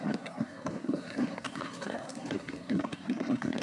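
Close-miked mouth crunching and chewing dry clay: an irregular run of crisp crunches and clicks, most dense and loudest about three and a half seconds in.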